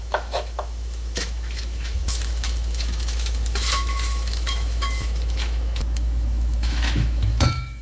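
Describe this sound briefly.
Kitchen cooking sounds: a knife tapping through tomato onto a wooden chopping board.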